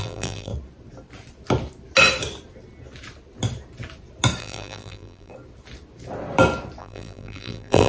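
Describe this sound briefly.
Metal fork clinking and scraping against a glass mixing bowl as chicken salad is stirred and folded.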